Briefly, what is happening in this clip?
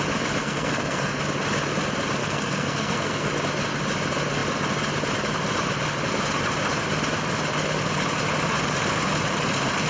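Douglas DC-7's Wright R-3350 radial piston engines running on the ground with propellers turning, a steady, loud drone.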